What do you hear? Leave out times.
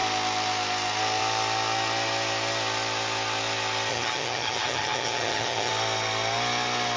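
Stihl two-stroke chainsaw, guided by a pivoting mitre jig, sawing an angled cut through a slab-wood board.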